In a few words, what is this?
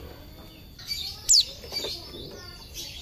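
white-eye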